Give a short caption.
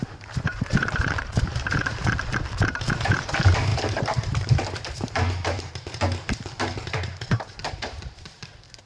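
Running footsteps crunching through dry leaf litter and sticks.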